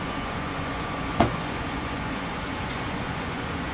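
Steady room air-conditioner noise, with a single sharp knock about one and a half seconds in as the photobook is handled against the table.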